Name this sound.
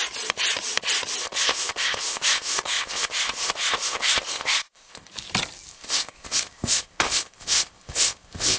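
scraping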